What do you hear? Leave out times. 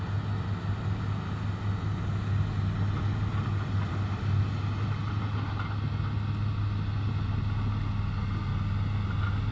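Diesel engine of a Komatsu crawler excavator running at a steady speed as the machine travels on its tracks.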